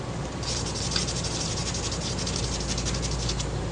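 Rapid back-and-forth rubbing strokes as metal polish is worked over a small camera shutter blade, starting about half a second in and stopping shortly before the end.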